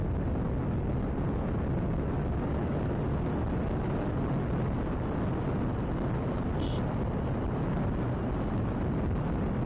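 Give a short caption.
Heavy wind rush over the microphone of a TVS Apache RTR 160 2V motorcycle riding at about 90 to 100 km/h, with its single-cylinder engine running steadily at high revs underneath.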